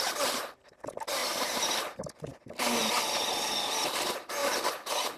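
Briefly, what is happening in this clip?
Milwaukee M18 battery chainsaw running on a 9Ah battery.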